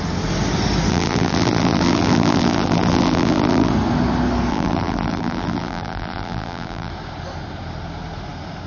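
School bus engine running as the bus pulls away and drives off, with a held engine tone from about one and a half to five and a half seconds in, then fading as the bus moves off. A brief click at the very start.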